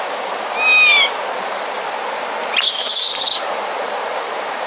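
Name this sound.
bird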